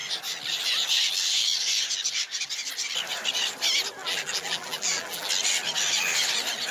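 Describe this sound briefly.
A flock of gulls calling, many high, shrill calls overlapping in a continuous din.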